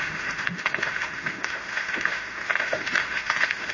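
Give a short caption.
Underwater ambience: a steady hiss with many irregular sharp clicks and crackles.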